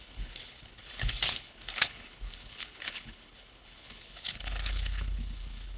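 Bible pages rustling and turning, with small clicks of handling, picked up by a lectern microphone; a low rumble sets in about four and a half seconds in.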